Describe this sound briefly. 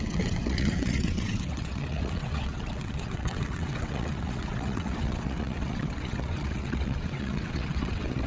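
Aircraft engines running loud on the ramp.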